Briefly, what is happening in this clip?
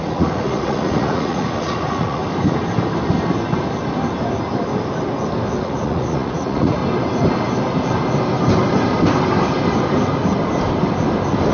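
Passenger coaches of a departing train rolling past and gathering speed, their wheels clicking over rail joints and getting steadily louder.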